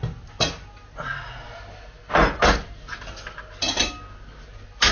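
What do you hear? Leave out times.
Dishes and pots being handled in a kitchen sink: a series of clanks and knocks.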